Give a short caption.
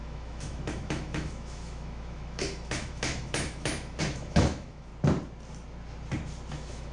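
Knocks and clatters of hand tools and clamps on foam gunnel strips and the work table.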